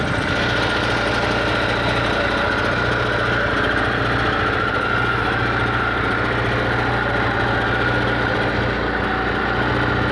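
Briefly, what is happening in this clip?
Small Honda GX petrol engine on a wooden fishing boat, running steadily at an even speed with no change in pitch.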